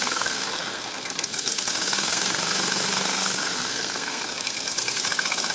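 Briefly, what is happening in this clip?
Homemade small piston steam engine running fast: a rapid, even chuffing over a loud, constant hiss of exhausting and leaking steam. The sound swells and eases a few times as the steam is throttled with a ball valve.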